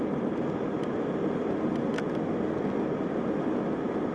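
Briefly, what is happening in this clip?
Steady cabin noise inside an Airbus A320 moving on the ground under jet engine power.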